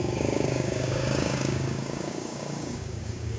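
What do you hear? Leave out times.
A motor vehicle's engine running as a steady low rumble.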